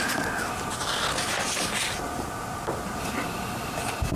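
Paper pages of a bound notebook rustling and being turned, with faint scrapes and small ticks, then two soft thumps near the end.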